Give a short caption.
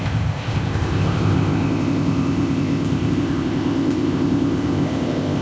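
Engine of a small passenger vehicle running as it drives, heard from inside the passenger cabin, with road noise.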